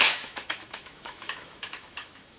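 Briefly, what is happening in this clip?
Metal clicks and rattles of a bayonet being handled and fixed onto a Zastava M70 AB2 assault rifle: a string of sharp, irregular clicks.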